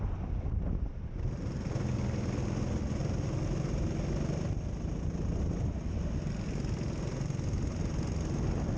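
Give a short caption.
Twin Honda engines of a Prokart racing kart running hard at race speed, heard onboard with wind rushing over the microphone.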